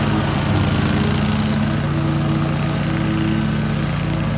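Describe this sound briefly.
Zero-turn riding mower's engine running steadily while it tows a spike aerator drum over the lawn.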